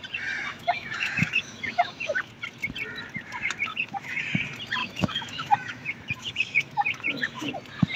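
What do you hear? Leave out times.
Mixed flock of budgerigars, cockatiels and teetar (francolins) calling while feeding, a steady chatter of many short high chirps.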